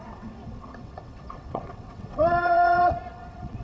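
A single sharp knock during a slowpitch softball at-bat, then a loud, long shout: one held vowel lasting under a second, the loudest sound here. Faint talk underneath.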